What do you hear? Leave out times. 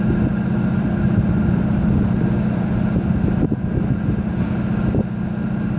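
The Seastreak Commodore catamaran ferry's diesel engines running under way, a steady low drone, with wind buffeting the microphone.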